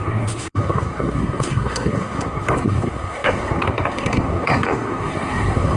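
Sharp metallic clinks and knocks, about half a dozen, as a DAF MX-11 fuel pump unit is worked out of its bore in the engine block and handled. The loudest clatter comes near the end.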